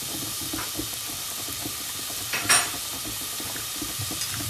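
Chopped onion, carrot and garlic sizzling steadily in hot oil in a stainless steel pot, with one short sharp sound about two and a half seconds in.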